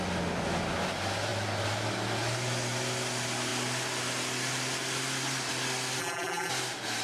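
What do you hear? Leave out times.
Heavy tanker truck's diesel engine pulling slowly through mud.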